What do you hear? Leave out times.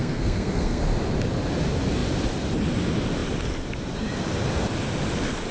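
Rough surf breaking and washing through the shallows as a steady, loud rush of water, with wind buffeting the microphone in a heavy low rumble.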